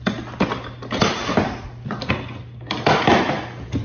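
Short hard knocks and clicks, about eight or nine of them at uneven intervals, from hands handling the plastic Milwaukee Packout tool box as its latches are about to be undone.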